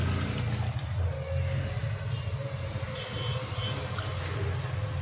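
Filter coffee poured back and forth between a steel tumbler and dabara to cool and froth it, a stream of liquid splashing into the metal cup, over a steady low hum.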